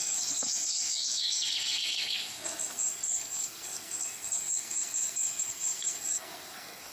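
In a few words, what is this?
bird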